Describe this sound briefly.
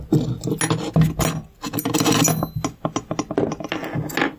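Ratcheting screwdriver backing old screws out of a metal bracket and a wooden base: runs of quick ratchet clicks mixed with scraping of the bit in the screw heads, in bursts with short pauses between them.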